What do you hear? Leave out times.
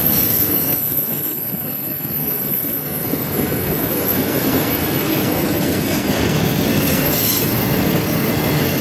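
A passing train's cars rolling by on the rails.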